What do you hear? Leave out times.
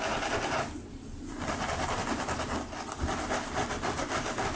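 Fingertips scratching and rubbing through long hair on a scalp, close to the microphone.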